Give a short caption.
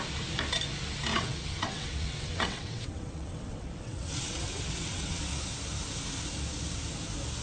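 Food sizzling on a hot flat-top griddle.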